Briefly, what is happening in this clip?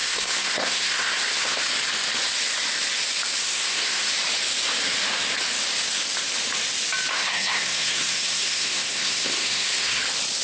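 Thin-sliced soy-marinated beef hitting a hot cast-iron wok and sizzling loudly, a steady frying hiss that starts abruptly as the meat goes in, while a wooden spoon stirs it.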